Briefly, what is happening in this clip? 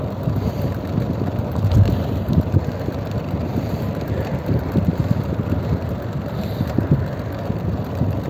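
Steady engine and road noise of a moving vehicle, a low even rumble with a few faint clicks.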